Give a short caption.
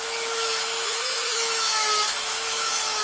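Electric die grinder with a Saburrtooth taper bit whining at speed and rasping away wood.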